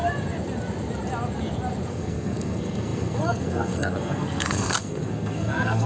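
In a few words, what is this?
traffic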